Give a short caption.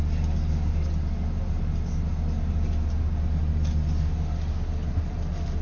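Bus engine idling, heard from inside the cabin: a steady low hum with a few faint clicks.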